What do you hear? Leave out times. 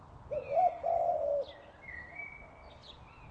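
Spotted dove cooing.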